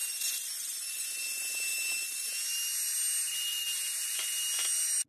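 Handheld rotary tool with a grinding-stone bit spinning at high speed: a steady high whine with hiss, with a few faint light contacts. It cuts off suddenly near the end.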